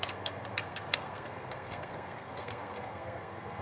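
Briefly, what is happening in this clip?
A strip of rubber inner tube being stretched and wound tightly around a PVC pipe, giving a string of irregular small clicks and creaks over a steady low hum.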